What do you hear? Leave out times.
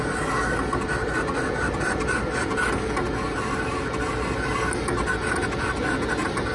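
Graphtec CE6000-60 vinyl cutting plotter cutting a job. Its servo motors whine in short, changing spurts as the cutting head and the rollers shuttle the vinyl back and forth, with faint clicks.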